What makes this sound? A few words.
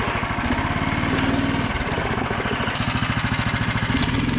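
snow dog engine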